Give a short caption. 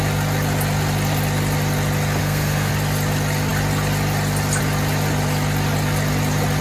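Aquarium air pump humming steadily, with air bubbles trickling up through the tank water.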